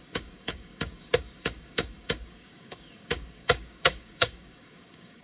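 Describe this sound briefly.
Machete striking a bamboo pole.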